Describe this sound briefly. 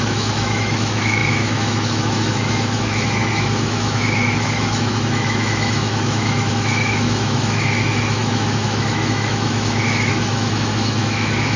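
A steady low electrical hum from equipment running during an ultrasound scan.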